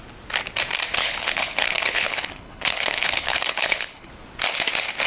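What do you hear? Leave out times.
A 3x3 Rubik's cube clicking and clattering as its layers are turned in rapid fingertricks (flicks and pushes) while the E-perm algorithm is performed at speed. The turning comes in three quick runs with short pauses between them.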